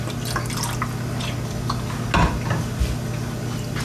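Small drips and splashes as sauce is shaken from a bottle into thin gravy in an enameled cast-iron pot, then a wooden spoon stirring the liquid. A single sharp knock comes a little over two seconds in.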